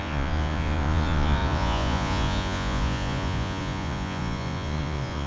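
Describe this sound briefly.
Road traffic at a city junction.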